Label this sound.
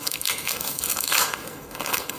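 plastic wrap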